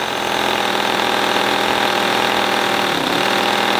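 Toyan 28cc four-stroke nitro V8 model engine running steadily with open exhaust collectors in place of its mufflers. Its speed dips briefly about three seconds in, then recovers.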